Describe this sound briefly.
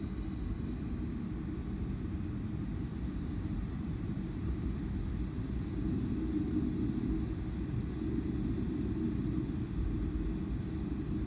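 Steady low rumble of a Boeing 757-300 in motion, its Rolls-Royce RB211 engines running, heard from inside the cabin.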